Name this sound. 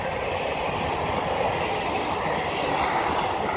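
passenger train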